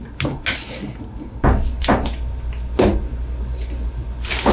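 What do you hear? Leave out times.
A paintbrush mixing oil paint on a palette.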